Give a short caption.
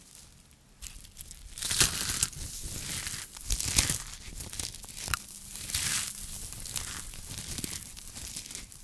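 Dry, crispy grated soap curls crunching and crumbling as they are squeezed in the hands.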